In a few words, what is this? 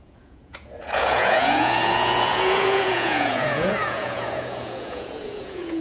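miter saw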